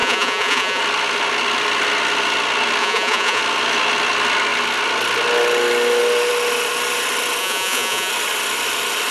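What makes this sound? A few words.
milling machine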